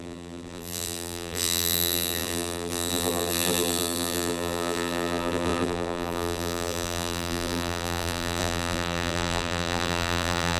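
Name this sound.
train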